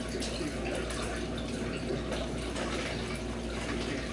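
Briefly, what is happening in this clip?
Small aquarium's water circulating with a faint, steady trickle and drip.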